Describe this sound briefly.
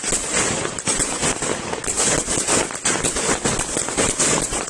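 Aerial fireworks display going off in a dense, continuous barrage of rapid bangs and crackling.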